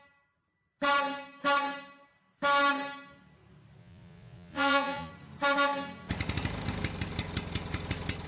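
Five blasts of a truck air horn, each sounding suddenly and then fading. From about five and a half seconds in, an engine runs with a fast, even putter.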